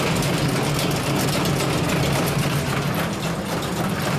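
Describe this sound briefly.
Motorized elderberry destemmer running, shaking berries off their stems: a steady hum under a dense, continuous rattle.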